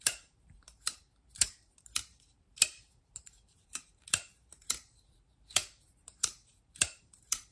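Kizer Dogfish button-lock folding knife with an aluminum handle, worked open and shut over and over: a string of sharp metallic snaps and clicks, roughly two a second, as the blade fires out and locks and is dropped closed again. The aluminum handle dulls the snap a little.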